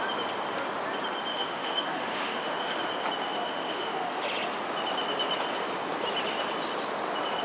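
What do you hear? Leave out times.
Outdoor ambience: a steady high insect drone over even background noise.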